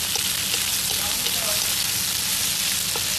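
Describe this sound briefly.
Sliced pork sizzling in hot oil in a wok while being stir-fried with chopsticks: a steady frying hiss with scattered light clicks.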